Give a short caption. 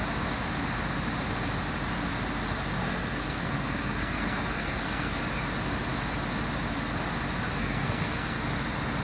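Steady, unbroken drone of fire engines' diesel engines running at the scene, mixed with street traffic noise.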